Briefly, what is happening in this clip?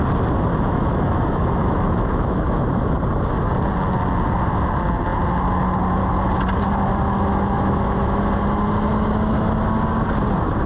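Locost race car's engine pulling hard on track, heard from the open cockpit under heavy wind and road noise.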